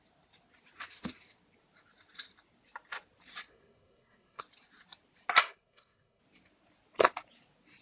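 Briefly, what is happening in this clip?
Thermaltake metal keycaps being worked out of a foam insert and set down on a wooden desk. Scattered sharp clicks and taps of metal on wood, with short stretches of rubbing and scraping against the foam.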